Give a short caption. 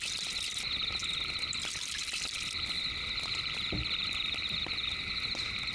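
Night-time chorus of calling animals: steady, rapidly pulsing trills in several high pitches, with scattered small clicks.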